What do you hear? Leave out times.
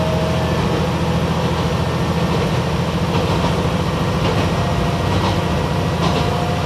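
Cabin running sound of a Yamagata Railway YR-880 diesel railcar pulling away from a station: a steady diesel engine drone under a transmission whine that climbs slowly in pitch as it gathers speed.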